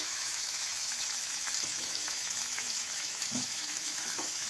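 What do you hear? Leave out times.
Chicken tikka skewers sizzling in butter in a non-stick pan, a steady frying hiss with a few sharp spits and pops.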